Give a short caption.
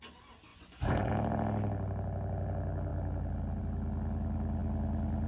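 Pickup truck engine cold-started: a brief crank.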